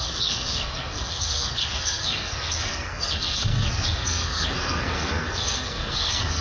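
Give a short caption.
Many small birds chirping busily and continuously, faint, over a low rumble.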